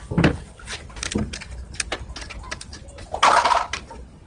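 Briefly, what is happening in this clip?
Small clicks, taps and rustles of pliers, a screwdriver and stiff wires being handled on a switchboard as a fan dimmer's terminal screws are worked.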